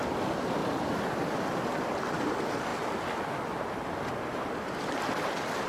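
Small sea waves washing steadily onto a pebble beach, an even hiss of surf.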